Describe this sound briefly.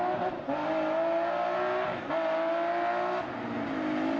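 Rally cars at full throttle on a tarmac stage, passing one after another. Engines rev hard and drop through gear changes.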